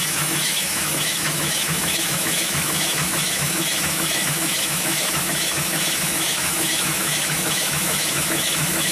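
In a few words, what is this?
sewing machine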